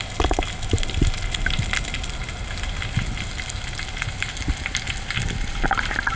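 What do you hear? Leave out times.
Underwater reef crackle: a dense, steady field of tiny clicks of the kind made by snapping shrimp, picked up through a camera housing on a rocky seabed.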